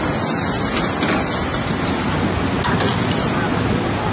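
Food sizzling on a grill, with a few sharp clicks of metal tongs against the grate, the loudest about three seconds in. The sizzle fades near the end.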